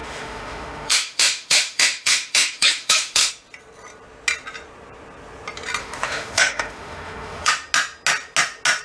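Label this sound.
hammer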